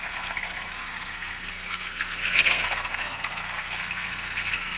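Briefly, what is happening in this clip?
Zildjian cymbals and gong struck and left to ring in long shimmering washes.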